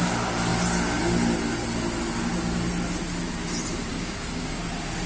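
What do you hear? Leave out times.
Car engine running at idle with the bonnet open: a steady low hum.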